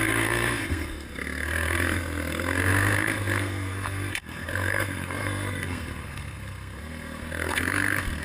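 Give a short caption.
Dirt bike engine heard on board, revving up and down over and over as the bike works up a rutted dirt trail, with clatter and sharp knocks from the bike over the ruts.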